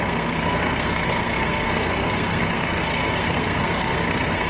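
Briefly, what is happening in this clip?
Detroit Diesel Series 60 diesel engine of an MCI D4000 coach, heard from inside the cabin.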